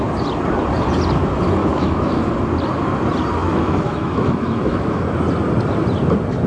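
Wellington Cable Car, a cable-hauled funicular car, running along its rails with a steady rumble that grows a little louder about one and a half seconds in.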